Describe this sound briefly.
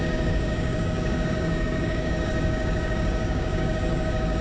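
A steady, loud engine drone with a constant hum whose pitch does not change.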